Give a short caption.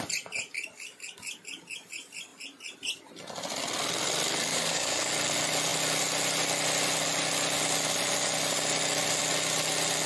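Electric sewing machine stitching free-motion embroidery, its motor running fast with a steady hum.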